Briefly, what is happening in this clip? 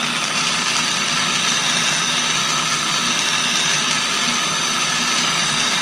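Handheld gas soldering torch burning with a steady hiss as its flame heats sterling silver beads for soldering.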